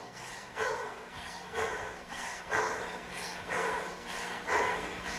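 Heavy panting breaths, evenly spaced at about one a second, from a rider catching their breath just after an all-out sprint on an indoor bike. A faint steady low hum runs underneath.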